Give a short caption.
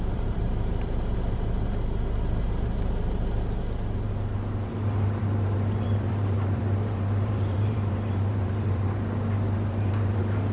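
Distant Boeing 787-8 jet engines rumbling steadily as the airliner climbs away after takeoff.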